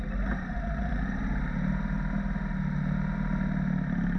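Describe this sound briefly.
BMW R1200 boxer-twin motorcycle engine under way, repeatedly accelerating and easing off. Its pitch climbs and drops with gear changes and throttle, with sharp drops several times.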